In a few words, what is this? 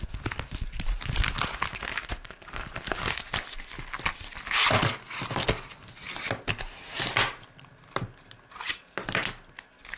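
plastic packaging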